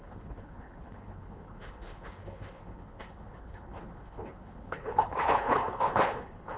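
Metal shashlik skewers clattering and scraping against a metal bowl as they are handled, loudest in the second half, after a few lighter ticks and rustles.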